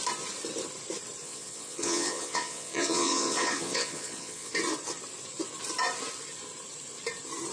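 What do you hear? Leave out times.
Steel ladle stirring a thick, simmering gourd curry in a metal pot.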